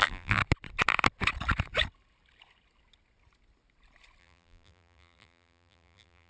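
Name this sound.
water splashing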